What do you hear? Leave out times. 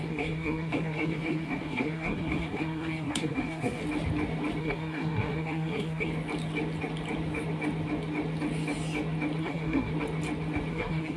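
A steady machine hum, a low drone with a higher whine over it, never changing, with a few faint soft clicks and smacks of hand-eating rice and curry from a steel plate.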